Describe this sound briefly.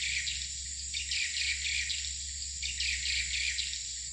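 Swiftlet calls.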